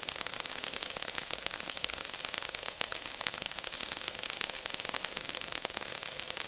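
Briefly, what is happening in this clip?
V8 stock car engine running at speed, picked up by an in-car camera microphone as a harsh crackling hiss over a steady high engine note.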